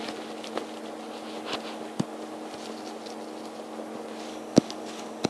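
A few light taps on a tablet touchscreen, the loudest a little past the middle, over a faint steady electrical hum.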